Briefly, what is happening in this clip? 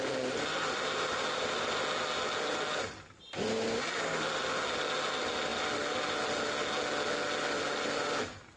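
Electric blender running at full speed with its lid held down.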